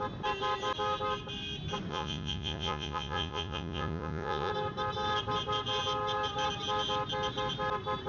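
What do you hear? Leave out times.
A motorcycle parade riding in traffic, with engines running.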